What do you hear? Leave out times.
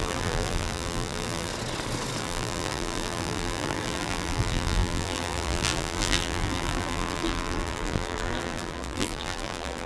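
A bicycle being ridden over paving stones, heard from a handlebar-mounted camera: steady rolling and rattling noise with a few sharp knocks.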